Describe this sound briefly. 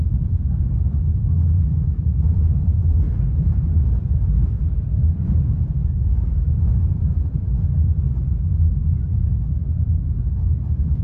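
Steady low rumble of a Caltrain Gallery bilevel passenger car running at speed, heard from inside the car: wheels on rail and the car's ride noise.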